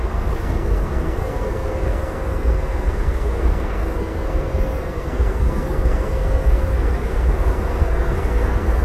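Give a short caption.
Interior of a Calgary light-rail car in motion: a steady low rumble of wheels and running gear.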